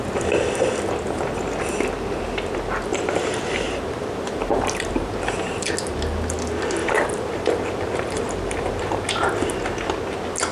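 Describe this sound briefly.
Close-miked wet chewing of raw salmon and shrimp, with frequent sharp mouth clicks and smacks.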